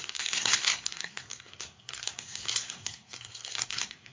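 Plastic wrapping crinkling in irregular bursts as it is handled.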